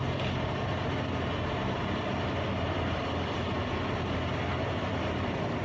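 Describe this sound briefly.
Heavy diesel engine running steadily at low revs, with a few short knocks or clanks.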